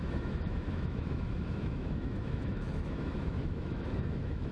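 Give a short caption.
Motorcycle engine running under way with wind rushing over the microphone.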